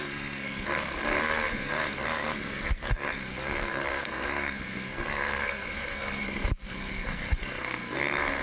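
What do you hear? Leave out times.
Dirt bike engine under way, its pitch repeatedly climbing and dropping as the rider twists the throttle and shifts gears.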